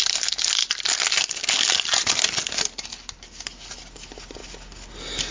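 Shiny plastic wrapper of a Donruss football card pack being torn open and crinkled by hand, a dense crackling for about three seconds that then fades to faint handling.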